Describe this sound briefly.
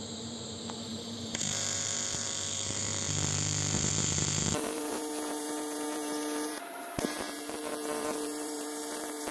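AC TIG welding arc on porous, contaminated cast aluminium-silicon alloy, buzzing steadily with a harsh hiss.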